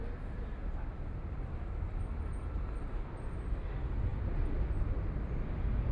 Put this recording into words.
Walking through the old neighborhoods, Market, Fair, The crowd gathered on the street, Voice chat, Traffic Sound, Binaural recording, Zoom H6+ Soundman OKM II